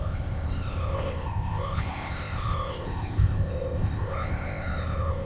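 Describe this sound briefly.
Electric deep-drop fishing reel's motor whining.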